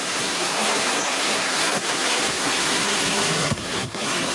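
Strong wind buffeting the microphone over the steady rush of rough sea, waves breaking and water streaming past a sailing yacht's hull as she runs at about six knots.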